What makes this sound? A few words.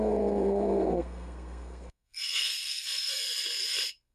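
cat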